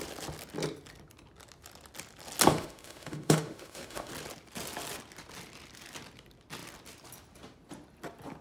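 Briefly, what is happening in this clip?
Clear plastic packaging crinkling and tearing as it is handled and opened, with a few sharp clicks.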